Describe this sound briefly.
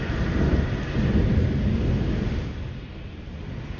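Thunder rumbling over steady rain.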